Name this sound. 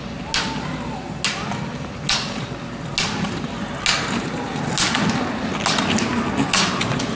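ski poles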